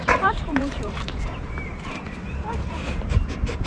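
Two large dogs on chain leashes walking on paving: light chain clinks and shuffling, with faint voices in the background, and a sharp knock near the end as a dog's head bumps the camera.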